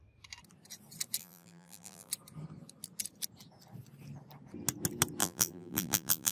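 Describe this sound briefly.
Small metal parts clicking and clinking as a brass knife guard and fittings are handled and fitted onto the steel blade's tang.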